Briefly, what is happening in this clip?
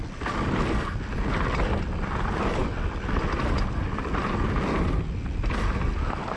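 Mountain bike riding down a trail: steady rumble of tyres over rough ground, with wind buffeting the microphone. It starts abruptly and runs on without a break.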